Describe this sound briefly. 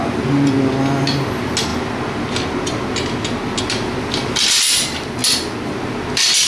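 Metal parts of a Springfield M1A rifle clicking and scraping as the rifle is reassembled by hand.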